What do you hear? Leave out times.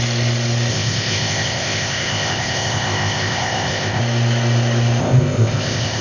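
Vacuum pump running with a steady, loud hum, under the hiss and scrape of a bowl gouge cutting a wooden bowl spinning on a lathe.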